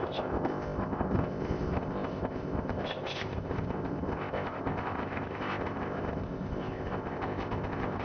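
Wind rushing over the microphone of a moving motorbike, with steady road and traffic noise. Short vehicle horn beeps sound three times: near the start, about three and a half seconds in, and near the end.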